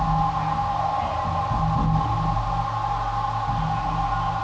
Antalieptė, Lithuania, old hanging bridge
hanging bridge with a sign "No Trespass" (but the locals still walk through it). Geophone on some support wires.
Utenos apskritis, Lietuva, 15 May 2020